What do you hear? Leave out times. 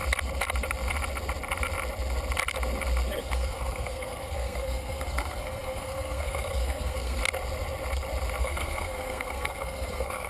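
Wind rumbling on a bicycle-mounted camera's microphone, mixed with steady road noise from the moving bike.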